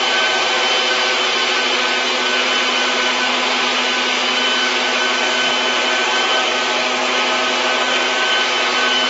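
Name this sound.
heat gun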